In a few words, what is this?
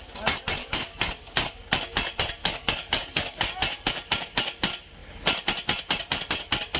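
post driver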